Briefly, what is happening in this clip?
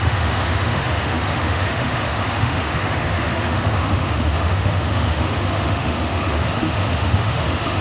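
Steady machinery noise of a copper-concentrate filtration plant: an even rushing din over a low hum, without change.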